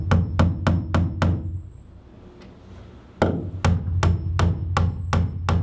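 A hammer striking wooden roof framing in steady, repeated blows. There is a quick run of about seven blows, then a pause of nearly two seconds, then a run of about a dozen more at roughly three a second.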